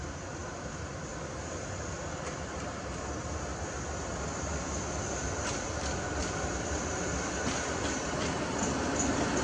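Thai railway diesel locomotive approaching at low speed and drawing past, its engine and wheels growing steadily louder throughout, with a few sharp clicks from the wheels on the track.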